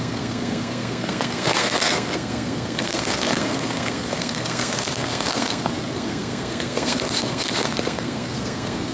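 Thin plastic bottle crinkling and crackling in three short bouts as it is gripped and handled, the first about one and a half seconds in and the last near the end.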